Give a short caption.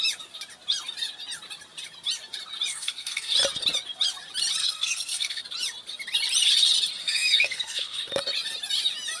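A crowd of birds chirping and squawking, many short calls overlapping.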